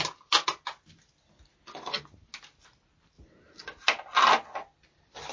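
Plastic toy capsules and wrapping being handled and pulled apart by hand: about five short rustling, clicking bursts with quiet gaps between, the longest and loudest about two-thirds of the way through.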